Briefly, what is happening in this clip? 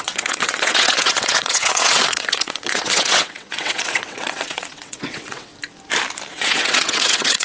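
Thin plastic bags of puffed crackers (kerupuk) crinkling as they are handled and emptied onto a plate, with the crackers rustling inside.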